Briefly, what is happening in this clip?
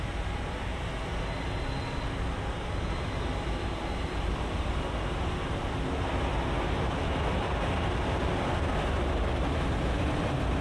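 Freight train hauled by a JR Freight EH500 electric locomotive approaching and passing.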